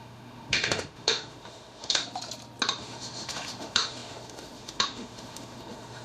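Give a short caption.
A metal bowl clinking and scraping against the rim of a stainless steel pot as chopped vegetables are tipped into the broth.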